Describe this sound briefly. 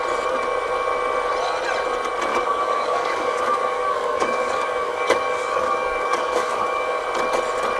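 Excavator's engine and hydraulics running steadily with a constant whine, heard from inside the cab; the whine wavers briefly a couple of times. Scattered clicks and knocks as the bucket works the soil.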